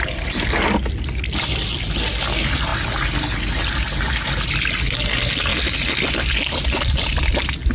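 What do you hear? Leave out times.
Water running from a garden hose and splashing over a plastic toy excavator and the wet ground as it is rinsed off, a continuous pouring and trickling.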